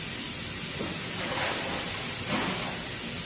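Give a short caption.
Kitchen faucet running steadily into a bucket, an even hiss of water.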